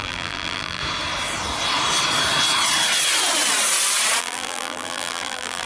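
Model ViperJet's jet turbine whining high as the jet flies past overhead. It swells to its loudest about halfway through, then its pitch sweeps downward as it goes by.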